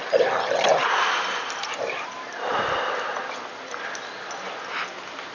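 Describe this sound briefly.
Two dogs play-fighting.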